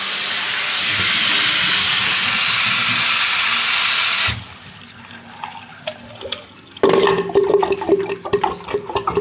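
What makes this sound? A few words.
water tap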